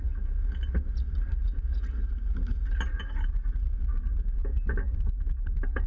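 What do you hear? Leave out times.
Jeep running slowly over a rough trail: a steady low engine and drivetrain rumble, with scattered knocks and clicks from the body and suspension over bumps.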